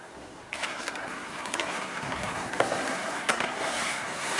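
Ice hockey play: skates scraping the ice under a steady rink noise, with several sharp clacks of sticks and puck about a second apart, and a brief burst of voices near the end.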